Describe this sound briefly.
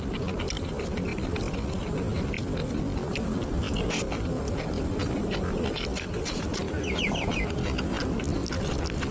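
Close-miked chewing and crunching of grilled catfish, with many short sharp clicks and mouth smacks, over a faint steady high whine.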